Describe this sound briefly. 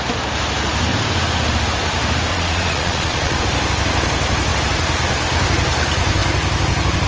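Shallow stream water rushing over rocks.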